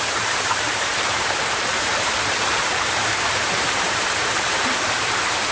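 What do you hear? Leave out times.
Steady rushing of a small rocky forest stream flowing over stones.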